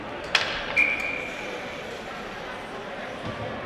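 Ice rink ambience during a stoppage in play: a steady arena hum with two sharp knocks, about half a second and a second in, the second followed by a brief high ringing tone.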